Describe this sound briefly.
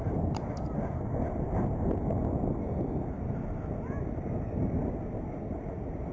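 Wind rushing over the handlebar camera's microphone and tyre rumble from a BMX bike rolling along a paved path.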